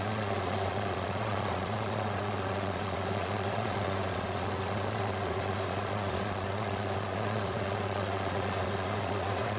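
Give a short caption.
Truck-mounted water well drilling rig running steadily with a deep engine hum.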